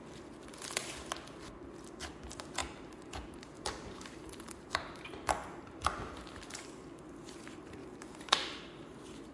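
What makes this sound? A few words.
slime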